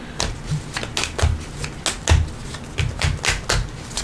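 A deck of tarot cards being shuffled by hand, making a string of irregular crisp clicks and snaps as the cards slap together.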